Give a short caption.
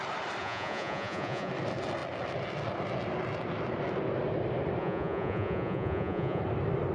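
Hawker Hunter F.58A jet's Rolls-Royce Avon turbojet, loud and continuous as the aircraft flies its display.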